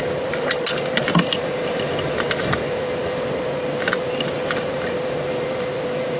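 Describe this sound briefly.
A faint steady hum with scattered light clicks and taps.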